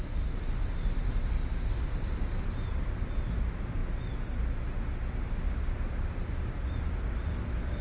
Yingming St., Miaoli City - Arrival and cargo
The sound of traffic, Arrival and cargo trucks, Zoom H4n+ Soundman OKM II
Miaoli County, Taiwan, 8 October, 09:32